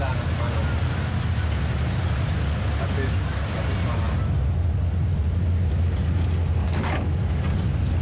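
Inside a Mercedes-Benz 1626 coach's cabin on the move: a steady low drone from the diesel engine and drivetrain under road and tyre noise on a wet road. The hiss thins out about halfway through, and there is a short burst of noise about seven seconds in.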